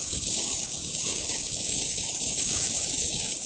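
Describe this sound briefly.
Steady high-pitched hiss of the recording's own background noise in a quiet room.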